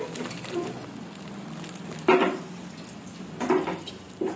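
Steel pot knocking against a plastic strainer and steel bowl while curdled milk is poured through to drain off the whey for paneer. The loudest knock comes a little over two seconds in, with smaller ones near the end.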